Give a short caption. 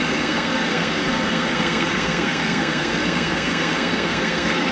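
Handheld gas torch on a yellow fuel cylinder burning with a steady hiss, its flame heating the fuel tank of an M1950 gasoline stove for brazing.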